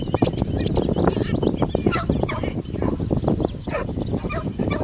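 Springer spaniel making short high-pitched excited calls while she is at the hidden person she has found, over a gusting rumble of wind on the microphone.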